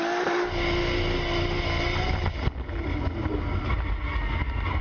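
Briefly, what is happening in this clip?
Toyota Supra drift car's engine revving up, held at high revs through long slides and dropping back several times, with tyres squealing.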